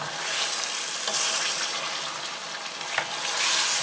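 Whole chicken sizzling in hot oil in a stainless steel pressure cooker while it is turned with wooden spoons. The spoons scrape through the pot, and the sizzle swells twice as the bird is moved. There is a light knock of a spoon against the pot about three seconds in.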